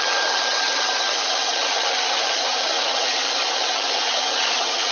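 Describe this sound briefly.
Electric blow dryer running steadily: a loud rush of air with a constant high motor whine.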